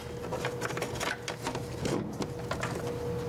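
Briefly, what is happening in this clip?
Irregular sharp clicks and taps of plastic 18650 battery modules and ribbon-cable connectors being pushed into place under a circuit-board frame, with a faint steady hum underneath.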